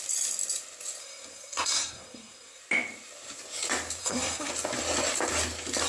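Salt is sprinkled into an aluminium pressure cooker. A metal ladle then clanks sharply against the pot twice and keeps scraping and clicking against it as it stirs a thick masala paste.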